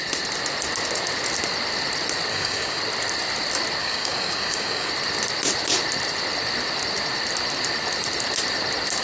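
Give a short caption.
Steady high insect chirring, like a chorus of crickets, with scattered sharp clicks.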